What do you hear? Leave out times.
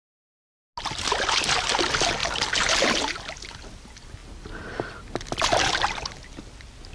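Water splashing and sloshing in several bursts as a pike thrashes at the surface.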